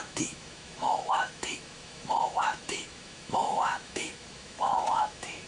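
A man whispering in five short phrases, about a second apart.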